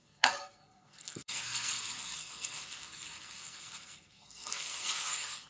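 A metal spoon clinks once against the stainless steel bowl, then a hand rubs and stirs damp glutinous rice in the bowl, a gritty rustling scrape of grains on steel in three stretches.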